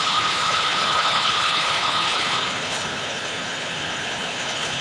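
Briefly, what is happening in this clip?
F/A-18 Hornet jet engines running at taxi power: a steady rushing jet noise with a fixed whine.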